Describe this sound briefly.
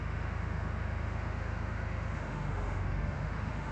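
Kubota L39 backhoe's diesel engine running steadily as the backhoe works the thumb.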